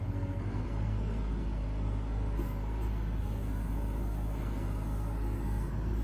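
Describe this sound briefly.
Diesel engine of a John Deere 35 P-Tier compact excavator running steadily while the hydraulics work the boom and swing the upper structure.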